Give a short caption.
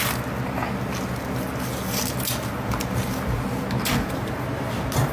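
Fillet knife cutting and scraping through a fish on a plastic cutting board: scattered short scrapes and taps over a steady low hum.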